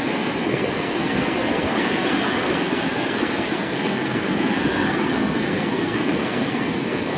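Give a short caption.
Atlantic surf breaking and washing up a sandy beach: a steady, unbroken rush of noise in which no single wave crash stands out.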